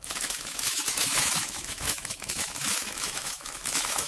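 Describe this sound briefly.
Clear plastic packaging bag crinkling and rustling as it is handled to unwrap a circuit board.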